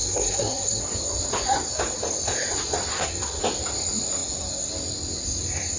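Crickets chirping faintly, a steady high-pitched trill, with a few soft clicks.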